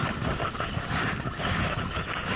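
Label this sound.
fishing reel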